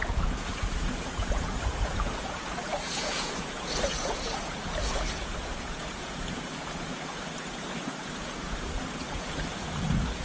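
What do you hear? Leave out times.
Shallow river running steadily over a riffle, an even rush of water.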